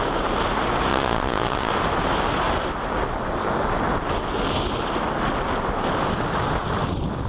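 Loud, steady wind noise buffeting the microphone of a camera on a bicycle descending a hill at high speed.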